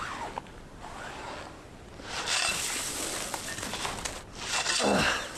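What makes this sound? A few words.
snow shovel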